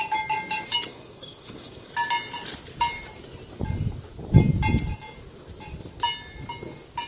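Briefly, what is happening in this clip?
Sheep's cencerro (metal neck bell) clanking in irregular clusters as the ewe wearing it moves about.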